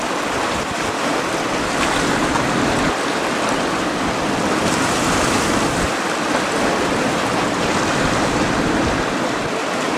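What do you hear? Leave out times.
Waves breaking on a river-mouth bar, a steady rushing wash of surf, with wind buffeting the microphone.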